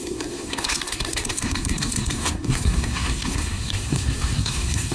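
Wet magic sponge (melamine foam) scrubbed by hand across a uPVC door panel: a run of quick, scratchy rubbing strokes starting about half a second in.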